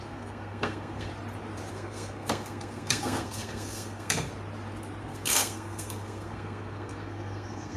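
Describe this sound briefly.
Paper pattern pieces being handled and spread out on a table: a scatter of short rustles and light knocks.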